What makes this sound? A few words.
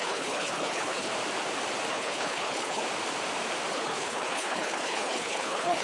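river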